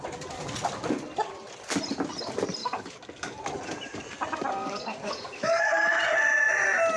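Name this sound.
rooster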